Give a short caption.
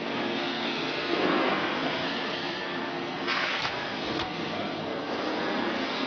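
Steady mechanical running noise from the vacuum membrane press.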